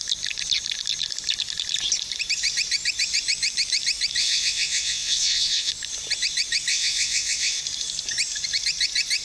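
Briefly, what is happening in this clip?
Swiftlet call track.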